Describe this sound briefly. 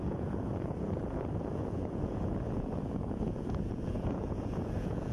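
Steady wind buffeting the microphone of a moving motorcycle, a dense low rush with the bike's running noise mixed in.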